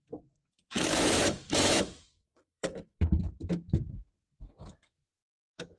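Cordless drill-driver running the accelerator pedal mounting bolts back in under a VW Beetle's dash, in two short bursts about half a second in, followed by quieter knocks.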